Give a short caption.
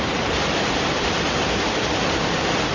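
Waterfall running: a steady, even rush of falling water.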